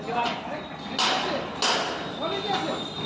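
Two sharp metal clanks about two-thirds of a second apart, steel striking steel on a tower crane's lattice mast and climbing frame, each ringing briefly, followed by a faint high metallic ring.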